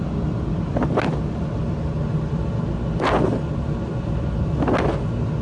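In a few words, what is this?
paper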